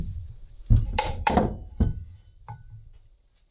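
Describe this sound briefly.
Irregular clusters of heavy metal knocks and clunks as parts of a Kubota B7100 hydraulic lift unit are struck and handled on a wooden workbench.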